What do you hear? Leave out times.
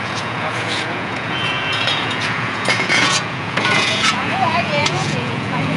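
Steady roadside traffic noise.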